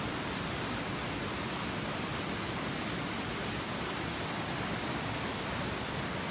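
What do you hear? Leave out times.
Waterfall close by: a loud, steady rush of falling water, an even hiss with no breaks, loud enough to drown out a voice.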